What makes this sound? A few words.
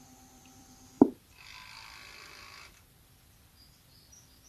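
room noise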